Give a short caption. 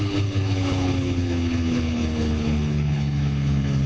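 A sport motorcycle's engine, heard from onboard at track speed. The engine note climbs with two brief gear-change dips.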